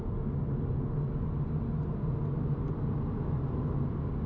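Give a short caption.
Interior sound of a Mercedes-Benz C200 Coupe on the move: its turbocharged four-cylinder petrol engine running with tyre and road noise, heard from inside the cabin.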